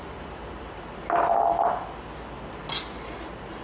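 Metal kitchen utensils clattering: a brief loud rattle with a short metallic ring a little over a second in, then a single light click about a second later.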